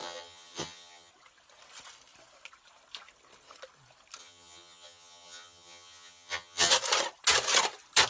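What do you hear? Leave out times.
Hand tools digging through stony gravel and muddy water: a hoe and scoop scraping, splashing and knocking stones.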